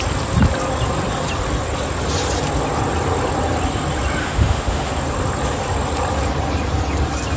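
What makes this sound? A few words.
insects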